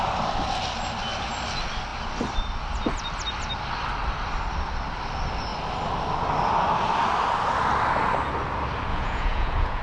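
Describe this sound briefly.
Steam locomotive of a narrow-gauge train running with a rushing hiss and rumble.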